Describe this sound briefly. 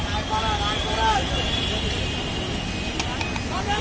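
People talking in the background over a steady low rumble of street traffic.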